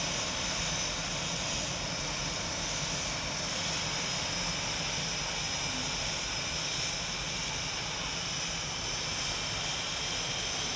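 F/A-18 Hornet jet engines running steadily at idle: a continuous rushing roar with a high turbine whine held at a constant pitch.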